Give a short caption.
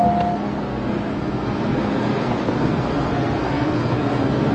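Inside an MTR M-Train electric multiple unit carriage.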